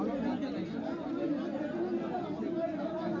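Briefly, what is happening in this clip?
Several people talking at once in steady overlapping chatter, with no single voice standing out.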